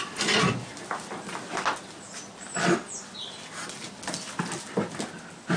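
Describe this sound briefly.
A Jack Russell terrier sniffing hard, nose to the ground, in short irregular bursts as it hunts for a rat by scent.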